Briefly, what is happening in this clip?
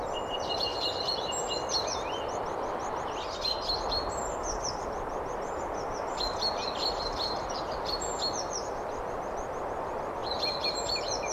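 Songbirds chirping and trilling in short repeated phrases over a steady background rush.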